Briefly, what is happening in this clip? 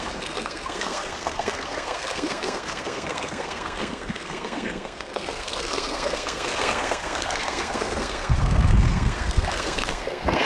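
Sea water washing and lapping, a steady noisy wash that swells and fades.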